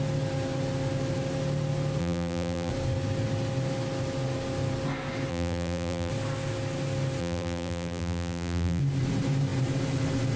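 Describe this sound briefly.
Daewoo Puma 2000SY CNC turning center idling under power: a steady hum with several steady tones.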